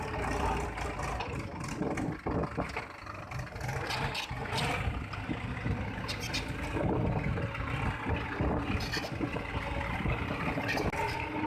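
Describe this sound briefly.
Mahindra 585 DI tractor's diesel engine running steadily under load while pulling an 11-tine cultivator through the soil, heard from the driver's seat.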